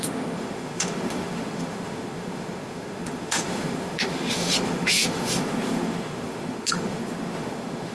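A steady low room hum with a few soft, scattered clicks and taps and one brief rustle, the sharpest click about three and a half seconds in and the longer rustle a little later. These are small movement noises of a person signing.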